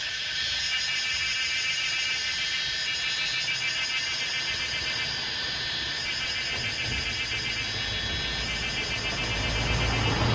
中路坑, 埔里鎮桃米里 - Cicada and Dogs barking
Cicada sounds, Dogs barking
Zoom H2n MS+XY
6 June 2016, 18:13